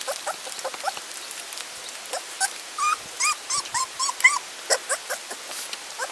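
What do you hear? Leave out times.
A young pet animal's many short, high-pitched whimpering cries in quick succession, some bending up or down in pitch, with faint clicks among them.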